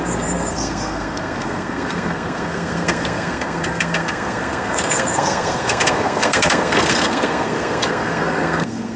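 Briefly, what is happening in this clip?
A historic tram running towards the listener on its track.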